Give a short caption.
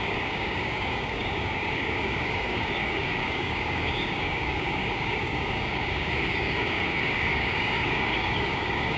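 Steady outdoor background noise, an even hiss strongest in the upper middle range.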